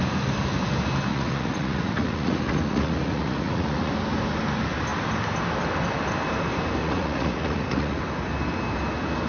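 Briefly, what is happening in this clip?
Freight train of loaded gondola cars rolling along the track: a steady, even rumble of wheels on rail.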